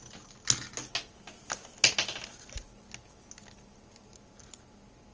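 Hard plastic cable connectors clicking and tapping as they are handled: several sharp clicks in the first two seconds, then only a few faint ones.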